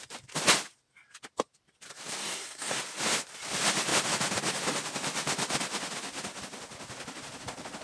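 Sawdust pouring out of a woven plastic sack onto dirt ground, with the sack rustling: a few rustles and a knock at first, then a dense crackling hiss that starts about two seconds in, swells, and slowly tapers off.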